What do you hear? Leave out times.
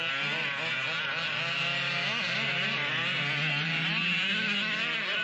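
Several 1/5-scale gas RC cars' small two-stroke engines buzzing at once, among them a 34cc OBR-engined HPI Baja / Rovan LT. Their pitches keep rising and falling over each other as they rev and back off around the track.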